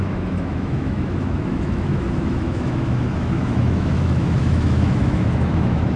A busy intersection beside main transport hub
Docklands VIC, Australia